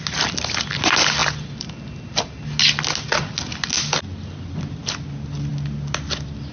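Thick, creamy pink basic slime squeezed and kneaded by hand, giving irregular sticky clicks and crackles, loudest about a second in and again around three to four seconds.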